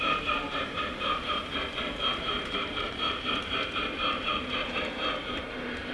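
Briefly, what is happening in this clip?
O-scale model steam locomotive running toward the camera on three-rail track: a steady rumble of wheels on rail with a rapid, regular pulsing from the engine's sound.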